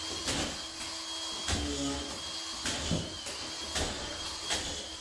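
Drywall screw gun running continuously with a steady high whine, driving screws through the wall sheet into steel studs. The whine dips briefly under load, and there are about five sharp clicks as screws seat.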